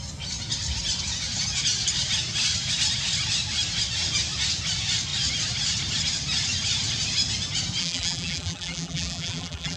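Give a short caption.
Baby macaque crying in high-pitched squeals: a few short calls.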